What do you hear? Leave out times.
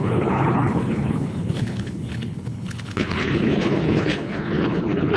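Rocket-motor roar of an M28A1 reduced-range practice rocket launched from a HIMARS: a loud, continuous rushing rumble.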